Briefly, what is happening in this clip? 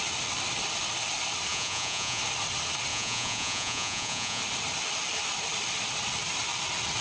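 Large band sawmill running with its blade ripping lengthwise through a mahogany cant: a steady, high hiss with a faint whine.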